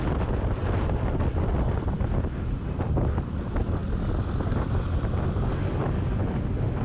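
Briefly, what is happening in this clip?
Loud, steady wind buffeting on the microphone of a scooter ridden at speed, with the road and engine noise underneath.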